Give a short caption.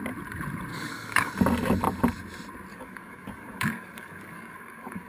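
Muffled underwater noise picked up through a waterproof camera housing.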